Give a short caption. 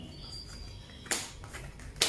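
Cards being dealt one at a time onto a table in a tarot spread, giving four short, sharp card slaps spaced unevenly.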